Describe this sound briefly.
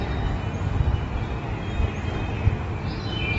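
Chickadee calling.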